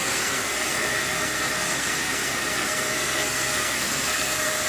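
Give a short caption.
Steady mechanical whir with a faint hum, like a fan motor running.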